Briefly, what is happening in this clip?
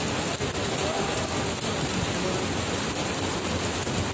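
Heavy rain pouring down during a hailstorm, a steady, even hiss of rain on the ground.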